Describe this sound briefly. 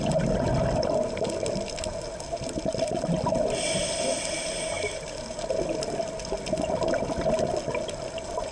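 Scuba diver breathing through a regulator, heard underwater.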